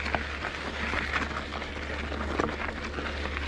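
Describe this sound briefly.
Mountain bike riding over a dirt trail: a steady rush of tyre and trail noise with a low rumble, broken by frequent rattles and clicks from the bike.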